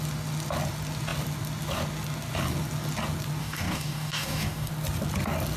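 A wooden spatula stirring and scraping rice in a metal pot, with irregular scrapes and light knocks against the pan over a soft frying sizzle. A steady low hum runs underneath.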